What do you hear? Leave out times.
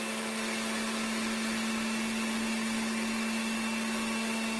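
Hamilton Beach centrifugal juice extractor's motor running with a steady hum and high whine.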